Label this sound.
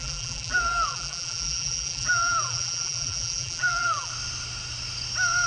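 laughing falcon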